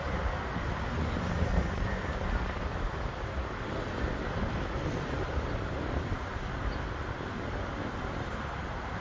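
Twin-engine business jet at takeoff power as it lifts off and climbs away: a steady, noisy rumble that slowly grows quieter.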